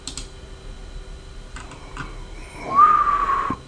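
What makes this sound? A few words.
sigh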